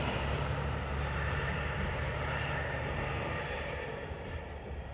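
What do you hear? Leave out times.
Alexander Dennis Enviro 400 City double-decker bus driving past close by.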